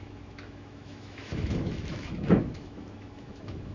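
A gust of wind outside. A rushing noise builds about one and a half seconds in, peaks briefly a second later, then dies down.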